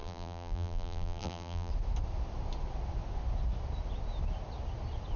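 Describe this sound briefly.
Steady low wind rumble on the microphone with scattered faint bird chirps.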